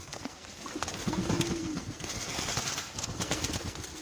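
Domestic pigeons cooing, a few low coos with the clearest about one and a half seconds in, over light splashing from birds bathing in a tub of water.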